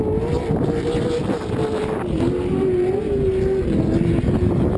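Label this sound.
powerboat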